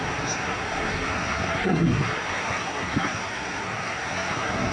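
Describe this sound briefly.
Wind buffeting the microphone in low rumbling gusts.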